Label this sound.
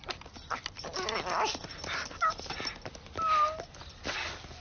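dog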